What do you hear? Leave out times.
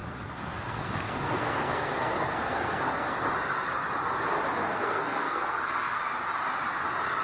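Electric intercity passenger train passing at speed, a rushing rumble of wheels on rails.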